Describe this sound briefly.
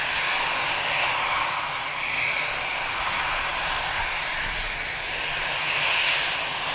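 Airliner engines running: a steady, loud rushing noise with a low rumble beneath, rising and falling slightly.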